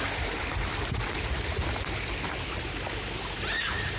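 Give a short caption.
Footsteps crunching on wood-chip mulch, as a scatter of irregular light crunches and clicks over a steady rushing hiss.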